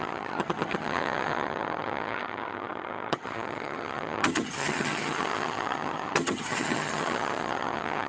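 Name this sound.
machine gun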